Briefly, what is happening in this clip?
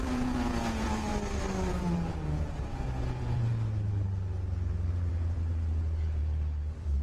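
Honda K-series four-cylinder engine of a K-swapped Mazda Miata, heard from inside the cabin, revving high and rising and falling again and again with the throttle through an autocross course.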